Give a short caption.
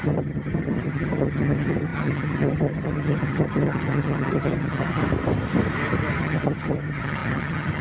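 Road noise inside a car at highway speed: a steady rumble of tyres and wind, with gusts buffeting the microphone.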